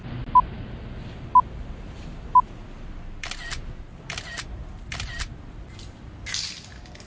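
Smartphone camera on a tripod running its self-timer: three short beeps a second apart, then three shutter clicks in quick succession as it takes the photos.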